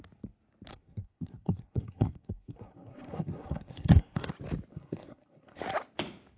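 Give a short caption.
Irregular footsteps and thumps on a hard floor as a phone is carried while walking, with knocks of handling on its microphone.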